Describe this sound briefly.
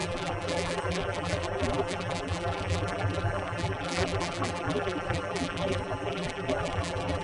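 Steady kitchen background noise.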